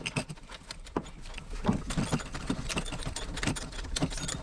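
Hand ratchet clicking as it runs a bolt into a car's front control arm mounting: quick, uneven runs of light metallic clicks.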